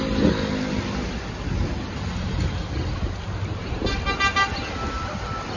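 City traffic at a busy intersection, with a steady rumble of idling and moving cars. A car horn gives one short toot about three and a half seconds in.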